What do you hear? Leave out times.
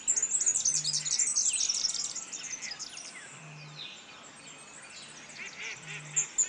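Wetland birdsong.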